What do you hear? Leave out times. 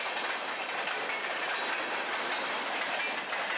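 Freight train cars rolling past on the rails.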